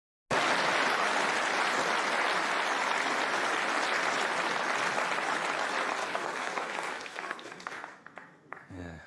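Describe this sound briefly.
Snooker audience applauding.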